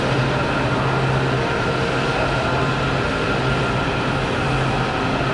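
Washington metro train at the platform giving off a steady hum: a strong low tone with fainter steady tones above it over a hiss of running machinery.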